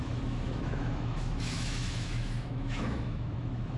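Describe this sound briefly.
Bus engine running at the curb, a loud steady rumble.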